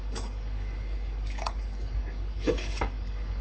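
A few faint taps over a steady low hum, then near the end a short, louder clatter of a glass lid being set on a stainless steel cooking pot.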